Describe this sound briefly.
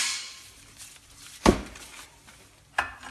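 Cordless power tool on a socket extension snugging down a 15 mm caliper bracket bolt.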